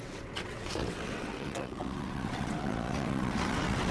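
A van's sliding side door being worked by hand: a few sharp clicks and clunks from the handle and latch, then a rising rush of noise as the door slides open, over a steady vehicle rumble.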